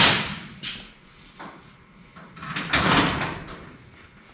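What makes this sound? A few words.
handling noises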